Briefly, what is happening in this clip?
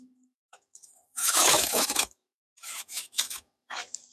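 A knife cutting through a dense expanded-polystyrene foam board, about an inch thick, in several bouts of strokes separated by short pauses.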